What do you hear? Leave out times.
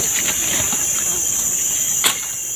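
Steady high-pitched drone of forest insects, with scattered rustles and knocks as a backpack is rummaged and durians are pulled out of it.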